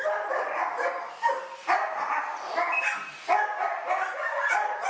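Several dogs barking, yipping and whining, short calls in quick succession that sometimes overlap.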